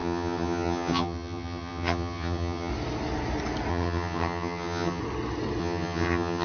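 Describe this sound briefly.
A vehicle engine idling steadily, most likely the SUV hooked up by jumper cables to jump-start the dead truck. A few light clicks and knocks sound over it.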